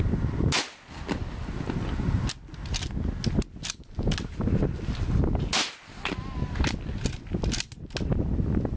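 Scoped rifle being fired repeatedly: a run of sharp shot cracks. The loudest come about half a second in and about five and a half seconds in, with quicker, fainter cracks between them.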